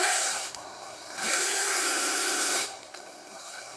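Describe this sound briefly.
Chainsaw revving up to full throttle and cutting through a pine limb.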